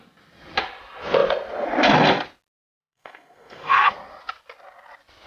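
Rough scraping, rolling noise in a few short swells, broken by sharp clacks about half a second in and again near the end.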